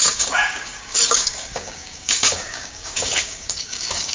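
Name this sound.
hoe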